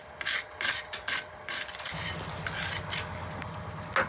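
A folding knife's blade sawing across the crisp, pan-toasted crust of a baked hoppang, about five short rasping strokes over the first two seconds. A low steady hum then comes in, with a single sharp tap near the end.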